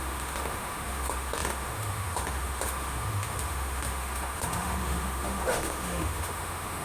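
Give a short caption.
Induction cooktop humming steadily under a pan of simmering soup, broken by scattered light clicks and taps.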